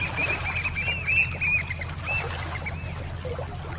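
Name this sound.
birds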